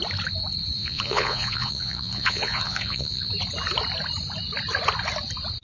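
Shallow tidal water trickling and gurgling over a flooded marsh path, many short bubbling notes one after another, over a steady high-pitched whine.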